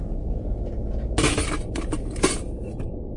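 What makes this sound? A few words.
rumble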